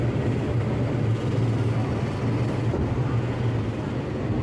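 Steady road and engine noise inside a moving car's cabin, with a low hum and a single faint click about three seconds in.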